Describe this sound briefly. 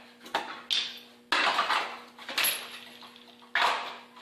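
A sand-casting mold being broken open: about ten sharp metallic knocks and clatters at irregular spacing as the flask is struck and the sand and casting are knocked loose onto a concrete floor.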